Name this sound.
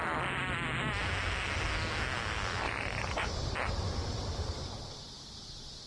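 fart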